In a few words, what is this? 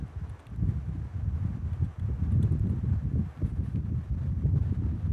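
microphone noise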